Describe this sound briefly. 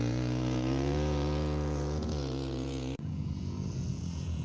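Off-road dirt bikes racing past on a gravel rally stage, engines revving hard. The engine pitch sinks early on.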